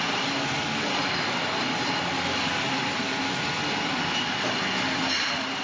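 Beer bottling line running: a loud, steady din of conveyor machinery and green glass bottles rattling together along the conveyor.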